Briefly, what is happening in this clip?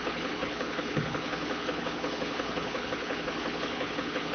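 Steady low hum of a small motor.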